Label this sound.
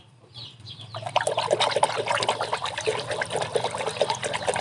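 water stirring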